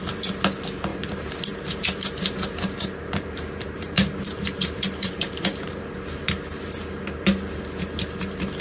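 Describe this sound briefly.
Many small, irregular clicks and taps of hand tools and parts being handled on a smartphone, like tweezers, a screwdriver or a pry tool on plastic, glass and metal. A low steady hum runs beneath.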